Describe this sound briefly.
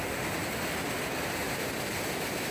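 Mediterranean Sea surf: waves breaking and washing in.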